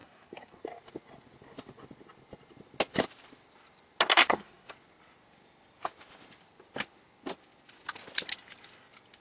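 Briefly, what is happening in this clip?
Small brass fitting and hand tools clicking and clinking against a steel vise and workbench while a 1/4-20 tap is turned by hand, in irregular bursts with a few short scraping rasps.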